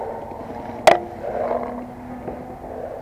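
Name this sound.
paintball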